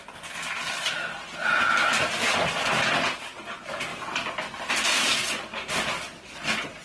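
Paper wrapping rustling and crinkling in irregular bursts as it is pulled open by hand to unwrap an item.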